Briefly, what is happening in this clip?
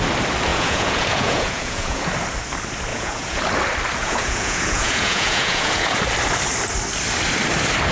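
Small waves washing onto a sandy beach, the surf noise swelling and easing.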